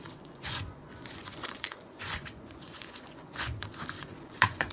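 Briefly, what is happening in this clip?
Slime being pressed, poked and stretched by hand in a plastic tub.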